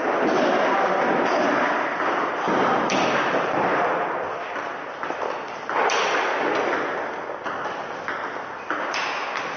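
Table tennis multiball drill: celluloid ping-pong balls clicking on the table and off the bats in a quick, steady run of ticks. The player alternates backhand chops with forehand topspin strokes.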